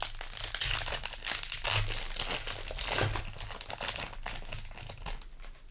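Foil wrapper of a Magic: The Gathering booster pack being torn open and crinkled by hand, a run of crackling rustles. The crackling thins out and fades near the end as the cards come out.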